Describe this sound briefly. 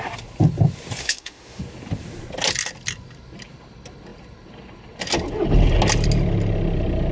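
Rustling and clicking of handling for the first part.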